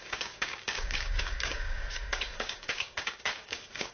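A deck of tarot cards being shuffled by hand, a quick run of light clicks and taps of card against card. A low rumble sits under it for about a second and a half in the middle.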